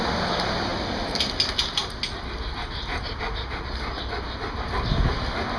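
Dog panting steadily, with a quick run of sharp clicks about a second in.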